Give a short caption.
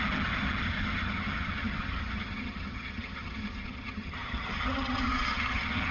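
Wind buffeting a GoPro's microphone and skis hissing over groomed snow on a fast downhill run.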